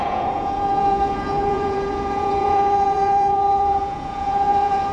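CNC router spindle whining at a steady pitch as its bit mills a pocket in a block of wood. The lower part of the whine drops out briefly about three and a half seconds in.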